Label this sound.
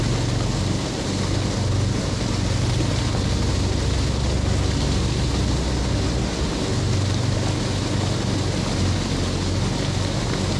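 engine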